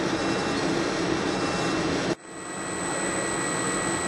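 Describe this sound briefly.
A Fryer ET-21 CNC toolroom lathe running steadily while machining, with its spindle and tooling making a continuous loud noise under a low hum.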